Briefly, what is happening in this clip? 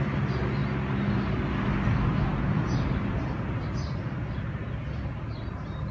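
Small birds chirping at intervals over a low steady hum.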